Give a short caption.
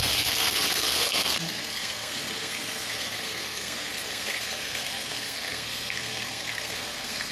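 Batter-coated mushrooms deep-frying in hot oil: a steady sizzle with a couple of small ticks.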